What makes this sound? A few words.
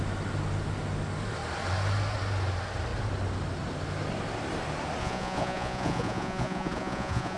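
road traffic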